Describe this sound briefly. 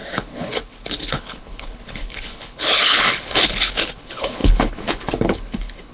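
Sealed cardboard shipping case being cut and torn open: several long rasping rips of packing tape and cardboard, with sharp knocks as the case and the shrink-wrapped card boxes inside are handled.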